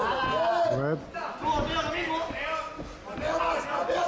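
Raised men's voices calling out, the words not clear.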